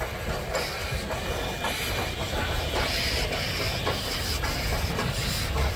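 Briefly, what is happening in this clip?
Steam locomotive running slowly alongside the platform as it arrives, with wheels clicking over the rail joints and steam hissing.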